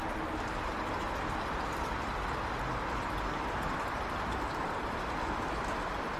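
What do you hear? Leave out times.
Steady road-traffic noise from the bridge overhead, an even rumble with no gusting.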